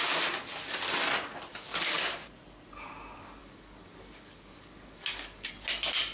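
Sheet of paper rustling as it is handled, in a few short bursts with a quiet stretch between.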